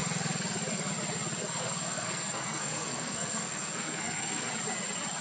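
A steady, even engine hum, like a motor idling, with a constant high-pitched whine over it.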